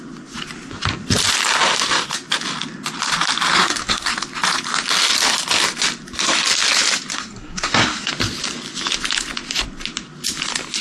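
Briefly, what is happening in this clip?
Small plastic bags of diamond-painting drills crinkling and rustling as they are handled, cut apart with scissors and slipped into a clear zip-lock bag, with sharp clicks and snaps among the rustling. The rustling comes in bursts with quieter pauses.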